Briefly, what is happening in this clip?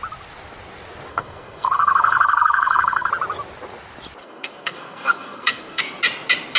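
Frogs croaking.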